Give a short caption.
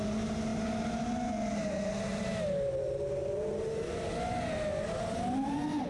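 Brushless motors of a 5-inch FPV quadcopter (T-Motor F40 Pro II 2600kv) whining in flight, the pitch rising and falling with the throttle.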